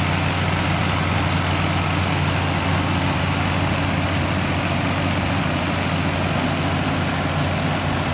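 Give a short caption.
A tractor's diesel engine running steadily, pulling a New Idea 2-row pull-type corn picker, with the picker's gathering and husking machinery working through the corn as it harvests ear corn.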